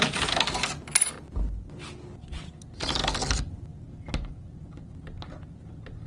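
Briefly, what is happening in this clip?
Hands working a braided fishing-line bowstring at a wooden workbench: scattered light clicks, taps and small metallic clinks.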